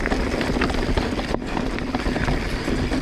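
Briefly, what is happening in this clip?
Transition Sentinel full-suspension 29er mountain bike being ridden along a dirt trail: steady rolling tyre noise and rumble with many small rattles and clicks from the bike over bumps, and a steady low hum.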